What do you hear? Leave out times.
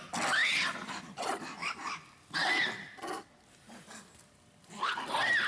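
Japanese macaques calling over and over: harsh grunts and barks mixed with short squeals that rise and fall in pitch.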